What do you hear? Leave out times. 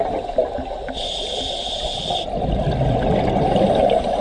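Open-circuit scuba regulator breathing underwater.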